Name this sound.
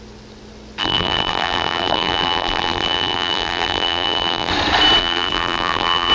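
backup alarm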